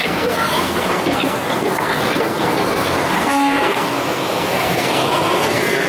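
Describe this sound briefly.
Pigs packed in a livestock transport trailer, grunting and squealing over a steady mechanical clatter and rattle.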